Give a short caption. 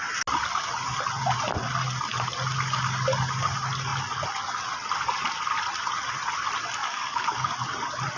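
Steady trickle of running water.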